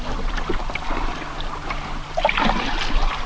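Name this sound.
kayak paddle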